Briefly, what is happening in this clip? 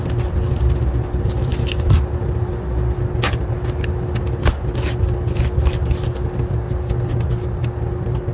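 Metal spoon scraping seeds and stringy pulp out of a halved acorn squash.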